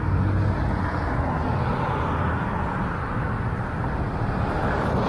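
Road traffic passing through a busy intersection: a steady rumble of car engines and tyres on the road.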